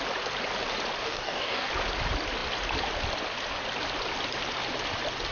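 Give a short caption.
Shallow river water running steadily over stony shallows, an even rushing sound.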